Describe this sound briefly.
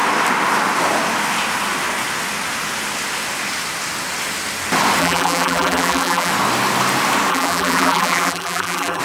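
Audi Q5 SUV idling amid a steady hiss of outdoor noise.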